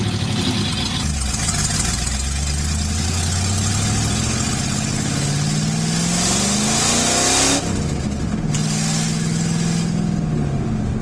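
A 1989 Mustang LX's naturally aspirated 302 V8 with straight headers, heard from inside the car as it accelerates. The engine note climbs steadily for about six seconds, drops sharply about seven and a half seconds in, then holds steady at a lower pitch.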